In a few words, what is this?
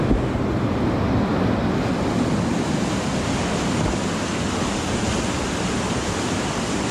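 river rapids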